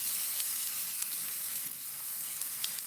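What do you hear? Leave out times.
Sliced onions sizzling in hot oil in a wok, just added and starting to fry.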